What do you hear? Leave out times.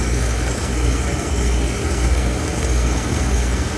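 Beckett oil burner on a furnace firing with a steady low hum, still running and not faulting out.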